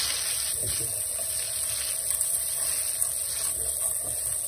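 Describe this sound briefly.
Flour-dredged Black Sea gobies frying in oil in a pan.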